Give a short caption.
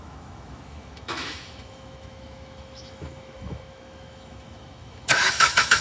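A 2013 Dodge Journey's engine being cranked over by the starter without catching, the crank-no-start fault under diagnosis.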